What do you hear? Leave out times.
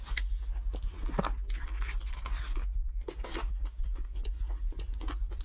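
Close-up eating sounds: crisp bites into fried pastry, chewing and wet mouth clicks in an irregular patter, over a steady low hum.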